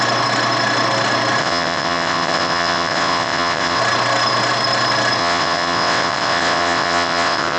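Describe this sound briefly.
Bench drill press running steadily with a low motor hum as its bit is fed down into a metal bar.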